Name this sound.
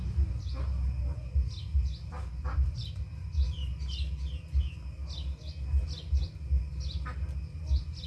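bird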